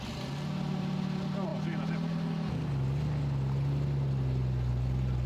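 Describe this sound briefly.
Engine of an old SUV running on wood gas made by a trailer-mounted wood-chip gasifier, as the vehicle pulls away and drives past.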